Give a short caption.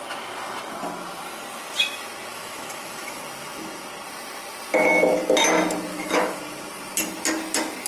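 Handheld propane torch burning steadily, heating a tight-fitting stainless steel sleeve so it expands enough to go onto a washer shaft.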